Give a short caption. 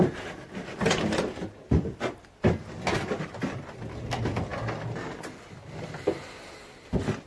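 Handling noises: scattered knocks and clicks.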